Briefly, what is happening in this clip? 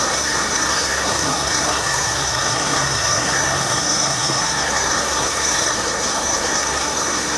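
Borewell drilling rig running steadily under load: its engine and air compressor drive the drill string while compressed air blows water and rock slurry out of the bore in a continuous hissing spray, over a low steady drone.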